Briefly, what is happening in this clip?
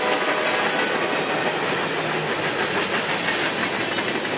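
Norfolk Southern diesel freight locomotive sounding its air horn in three long blasts.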